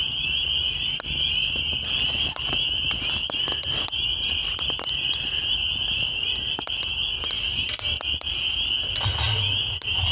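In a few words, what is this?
frog chorus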